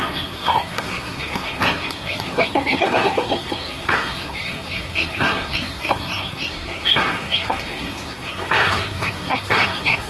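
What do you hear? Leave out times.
Ducklings peeping in quick runs of short, high chirps, with scattered clicks and rustles as they forage through grass.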